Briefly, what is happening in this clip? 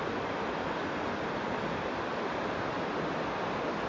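Steady rush of flowing river water, an even noise that holds at one level throughout.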